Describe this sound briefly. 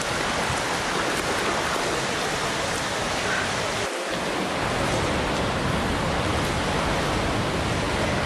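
Steady rushing of waterfalls and cascading stream water.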